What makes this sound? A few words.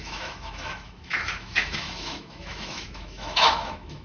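scraping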